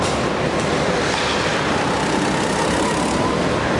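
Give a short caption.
Several go-kart engines running around an indoor track, a loud continuous mass of engine noise in an enclosed hall, with engine notes rising and falling as the karts speed up and slow for the turns.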